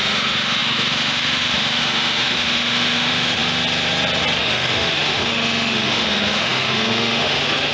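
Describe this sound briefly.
Engine of a 1963 Wheel Horse 633 garden tractor running steadily as the tractor drives by pushing a snow dozer blade.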